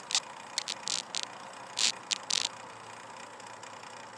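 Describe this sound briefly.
Steady quiet background hum.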